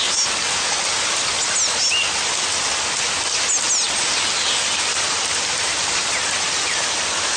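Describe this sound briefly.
Steady rain falling, with short high chirps now and then.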